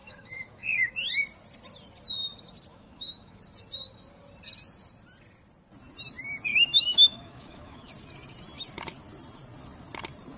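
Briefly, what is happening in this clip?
Recorded birdsong: several birds chirping in short, quick calls that rise and fall in pitch.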